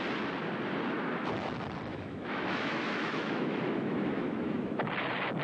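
Yasur volcano exploding as giant gas bubbles burst out of the magma and throw out lava bombs. A loud, continuous blast noise that surges again about two and a half seconds in and once more near the end.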